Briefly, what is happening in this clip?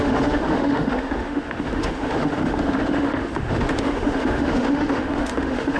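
Enduro mountain bike riding over a rocky dirt trail: tyres on loose stones and dirt, with the bike rattling and clattering over bumps.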